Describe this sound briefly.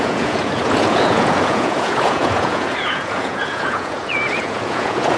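Steady rushing of surf, with a few faint, short, high chirps on top.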